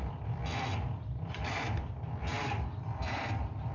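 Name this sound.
starter motor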